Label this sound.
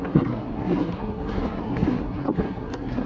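kayak paddle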